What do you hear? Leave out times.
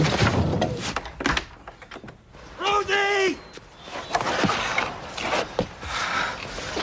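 Knocks, rattles and thumps at a wooden cabin door.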